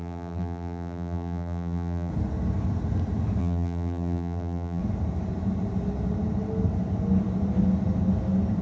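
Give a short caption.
Toyama Chiho Railway 10030-series electric train heard from inside the driver's cab, accelerating.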